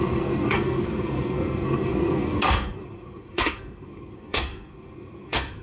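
Hammer blows on the end of a rear-axle pinion, driving the press-fitted pinion out of the differential housing. A light knock about half a second in is followed by five heavy metal strikes about one a second, each ringing briefly.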